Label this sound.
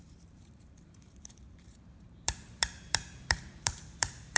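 fishing rod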